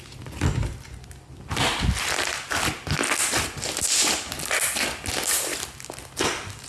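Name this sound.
slime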